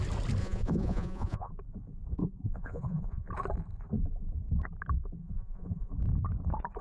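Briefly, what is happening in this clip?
Wind on the microphone and water splashing around a kayak at sea.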